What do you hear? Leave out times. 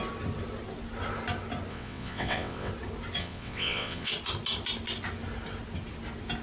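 A kitten's claws and paws scrabbling on a ceramic washbasin: scattered sharp clicks and knocks.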